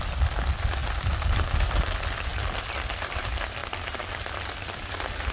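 A light patter of drops falling on a fabric pop-up canopy overhead, many small irregular ticks, with wind rumbling on the microphone after a storm.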